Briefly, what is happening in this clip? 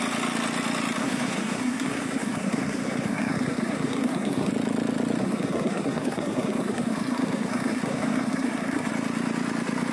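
Benelli Tornado Tre 900's inline three-cylinder engine idling steadily.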